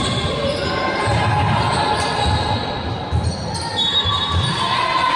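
Basketball game play on a wooden sports-hall court: a basketball bouncing in an irregular string of dull thumps, echoing in the large hall, with higher pitched sounds from about four seconds in.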